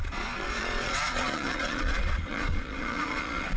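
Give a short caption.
Honda CRF250 motocross bike's four-stroke single-cylinder engine heard from the rider's helmet, revving up and down as the rider accelerates and backs off around the track, with rumbling wind on the microphone and knocks from the bumps.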